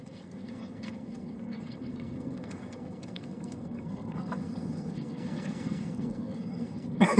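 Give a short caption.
Cabin sound of a MINI Cooper S with its 2.0-litre turbocharged four-cylinder: the engine and road hum build steadily as the car pulls away.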